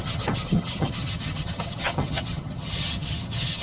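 Industrial wet wipe rubbing over the glass funnel of a CRT tube: faint wiping strokes with a few soft clicks.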